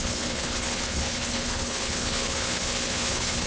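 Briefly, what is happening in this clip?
Steady hiss with a low mains hum made of several steady tones: the background noise of a VHS tape transfer over a stretch with no sound recorded.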